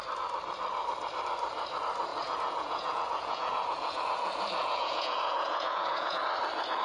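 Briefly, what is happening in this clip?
HO-scale model train running on the layout's track.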